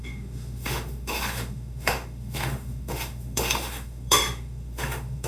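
Metal spoon stirring dry flour, sugar and cinnamon in a glass bowl: soft, irregular scraping strokes of the spoon against the glass, about two a second.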